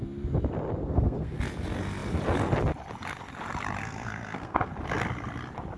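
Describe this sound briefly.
Small motocross dirt bike engine revving up and down as it rides, its pitch rising and falling.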